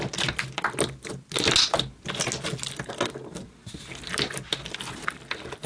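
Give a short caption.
Clear putty packed with donut charms being squeezed, stretched and pressed by hand, giving irregular sticky crackles and pops.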